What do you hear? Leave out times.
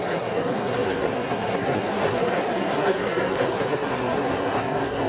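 McCloskey 621RE trommel screener's engine running steadily, a constant mechanical drone with a steady hum.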